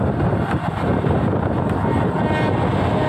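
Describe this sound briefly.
Loud rumble and clatter of a moving ICF passenger coach, heard at its open door, while a WAP-7 electric locomotive hauling an LHB train comes up alongside on the next track.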